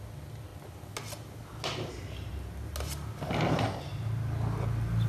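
A flat scraper working cream along the sides of a layered cake on a wooden board: a few light clicks of the scraper against the board and short soft scrapes, over a low steady hum.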